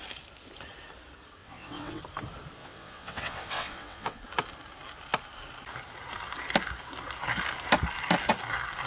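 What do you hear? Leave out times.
Scattered knocks and clicks of handwork with a knife and a hand-cranked metal meat grinder being clamped to a wooden table.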